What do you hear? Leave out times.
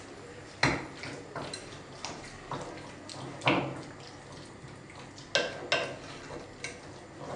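Wooden spatula stirring and tossing raw lamb pieces in a bowl, knocking and scraping against the bowl's sides in irregular clicks and thuds, as spices are worked into the meat for a marinade.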